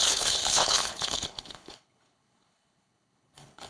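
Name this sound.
foil wrapper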